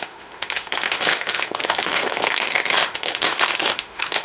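Plastic packaging crinkling and rustling in irregular handfuls as a radio case is taken out of its wrapping.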